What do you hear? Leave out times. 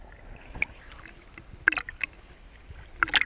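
Seawater sloshing and gurgling around a waterproof camera housing as it dips under and back above the surface, the sound muffled.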